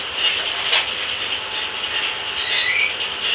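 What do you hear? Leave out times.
A large steam-driven circular saw blade ripping through an elm log with a loud, hissing whine.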